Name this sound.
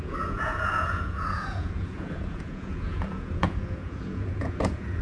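breadboard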